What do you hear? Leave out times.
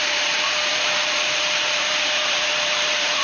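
CNC router spindle whining steadily as its cutter mills a wooden mold, the whine changing pitch and loudness abruptly several times.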